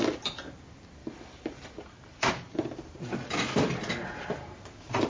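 Metal hand tools being picked up and rummaged through, with scattered light clinks and rustles and one sharp metallic clank about two and a half seconds in.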